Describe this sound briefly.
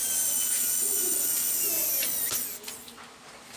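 Small electric screwdriver whining as it turns a screw in a laptop's plastic bottom cover.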